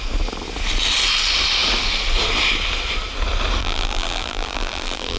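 Wind rumbling on the microphone, with a hissing scrape of a snowboard edge skidding across the snow about a second in, lasting about two seconds.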